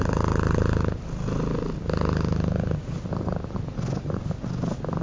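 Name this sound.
cat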